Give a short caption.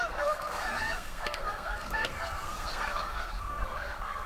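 A large flock of geese honking, many overlapping calls that start all at once and slowly fade away.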